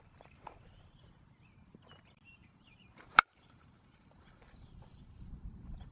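A softball bat striking a tossed softball: one sharp crack about three seconds in, over a faint outdoor background.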